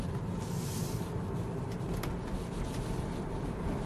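Road and tyre noise inside the cabin of a Tesla Model 3 driving at town speed, a steady low rumble with no engine sound from the electric drive. A brief hiss comes about a second in.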